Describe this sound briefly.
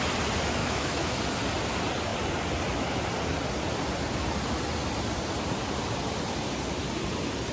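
Kifune River running high and fast, a steady rush of water that fades gradually over the stretch.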